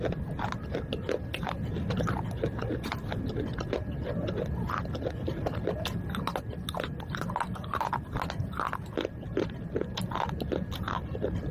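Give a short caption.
Close-up biting and chewing of broken baked clay pot shards: rapid, irregular sharp cracks and gritty crunches.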